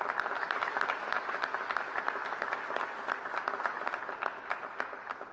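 Audience applause that starts suddenly, with one close pair of hands clapping sharply about three times a second above the rest. It dies away near the end.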